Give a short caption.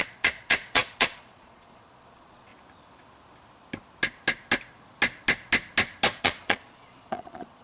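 Claw hammer tapping wooden dowel pegs into a wooden log-cabin frame. A few scattered taps come first.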